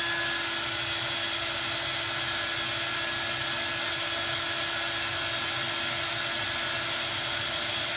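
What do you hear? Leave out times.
Handheld hair dryer running with a steady rush of air and a steady whine, blowing hot air onto a bag's plastic zipper teeth to soften them.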